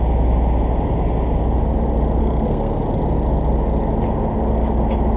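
A charter fishing boat's engine running, a steady low rumble with a constant hum.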